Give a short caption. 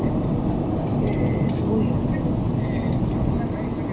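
Steady road and engine noise heard inside a moving car's cabin: an even, low rumble with no sudden events.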